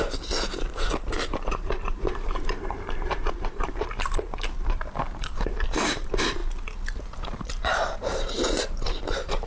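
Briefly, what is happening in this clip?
Close-miked eating of noodles from a bowl of broth: wet chewing and mouth clicks.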